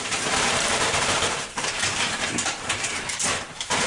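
Close-miked chewing and lip-smacking of a person eating, a steady run of small wet, crackly mouth noises.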